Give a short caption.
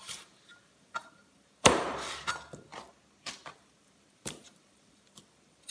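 Steel cleaver chopping raw chicken on a cutting board.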